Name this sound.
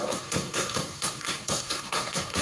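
whisk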